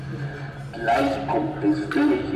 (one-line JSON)
{"title": "Altstadt-Nord, Köln, Deutschland - Cologne, Museum Ludwig, machines by Andreas Fischer", "date": "2012-12-26 13:45:00", "description": "Inside the museum in the basement area - during an exhibition of sound machines by artist Andreas Fischer.Here a bird house with a metal spiral and a small stick. In the backgound the sound of other machines and visitors.\nsoundmap nrw - social ambiences, topographic field recordings and art places", "latitude": "50.94", "longitude": "6.96", "altitude": "56", "timezone": "Europe/Berlin"}